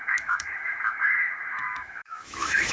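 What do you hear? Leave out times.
HF transceiver receiving on the amateur bands: thin, narrow-band static with fragments of voices as the band is tuned.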